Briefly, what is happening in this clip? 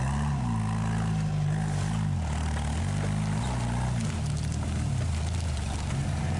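Off-road vehicle's engine revving hard as it works to push through deep mud.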